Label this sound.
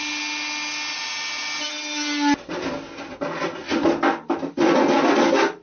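rotary tool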